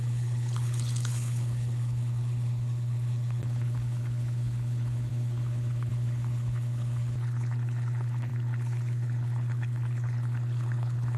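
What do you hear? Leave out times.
A steady low hum throughout.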